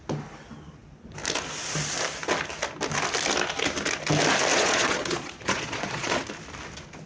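Plastic balloon packet crinkling and rustling as it is handled and uninflated latex balloons are shaken out of it, starting after a short quiet spell, loudest about halfway through, then tapering off.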